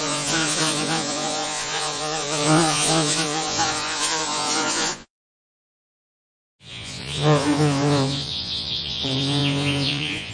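Bee buzzing, a wavering pitched hum that cuts off suddenly about five seconds in. After a second and a half of silence it returns as a few separate buzzes, each a second or so long.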